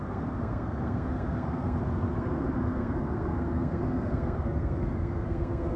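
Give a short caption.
Cabin noise of a Montreal Metro AZUR rubber-tyred metro train running at speed through a tunnel.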